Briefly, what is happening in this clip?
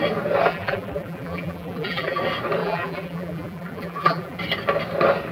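A spatula stirring beef in a wet turmeric and yogurt masala in a pressure cooker pot, scraping and knocking against the metal sides in a few irregular strokes. The beef is being fried while its juices cook off.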